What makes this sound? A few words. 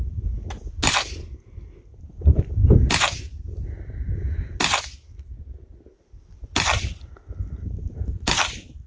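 rifle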